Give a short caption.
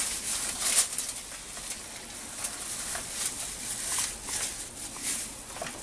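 Close, irregular crinkling and rustling of a thin disposable plastic glove and parsley sprigs as a gloved hand presses herbs into the cavity of a whole raw fish.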